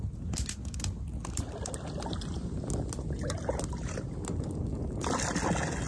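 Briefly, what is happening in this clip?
Campfire crackling, with sharp pops scattered throughout.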